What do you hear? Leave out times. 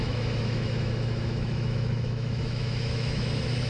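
LLY Duramax 6.6 L V8 turbodiesel under way, heard at its exhaust tip.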